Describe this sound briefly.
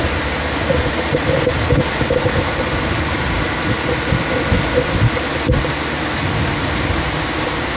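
Steady, quiet equipment hum and hiss of a control room.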